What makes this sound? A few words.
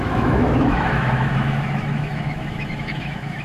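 car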